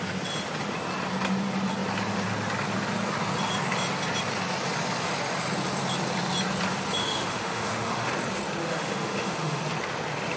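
OO gauge model train running on its track, its small electric motor humming steadily, with light clicks and rattle from the wheels on the rails.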